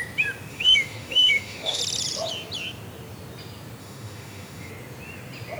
Kastav, Sporova jama, Blackbirds
Blackbirds in forest near Kastav, Spring time.